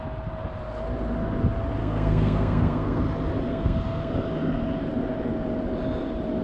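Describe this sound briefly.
Mountain bike rolling down a trail.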